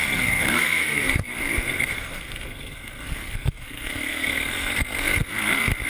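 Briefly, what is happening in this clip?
Motocross bike engine heard close up from a handlebar-mounted camera, revving up and falling back over and over as the bike is ridden around a dirt track.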